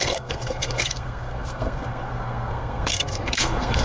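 Metal pliers clicking and clinking against hose clamps and engine parts: a few sharp clicks in the first second, then one loud click about three seconds in.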